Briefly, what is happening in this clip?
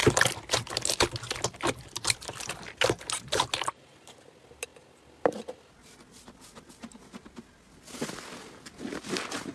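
Hands squeezing and kneading slime: dense runs of wet clicks and crackling pops as air pockets are squished out.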